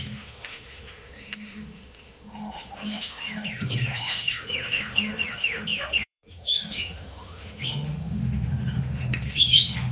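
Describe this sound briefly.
Birds chirping and twittering over a low hum, in a recorded background track.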